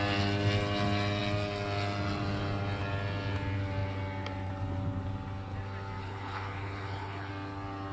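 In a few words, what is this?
model airplane engine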